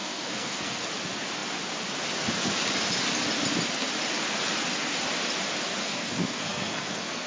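Strong wind rushing through trees, a steady hiss that swells about two and a half seconds in and eases off again.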